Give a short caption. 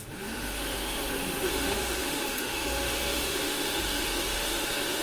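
A Prestige 500-watt mixer grinder's motor.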